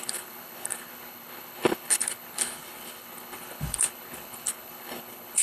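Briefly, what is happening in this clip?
A plastic pearl bead strand being handled and cut to length with scissors: irregular light clicks and rattles in short clusters.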